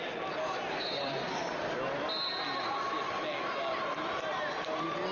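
Crowd in a large arena, many voices shouting and talking over one another, with a few short, high whistle blasts cutting through.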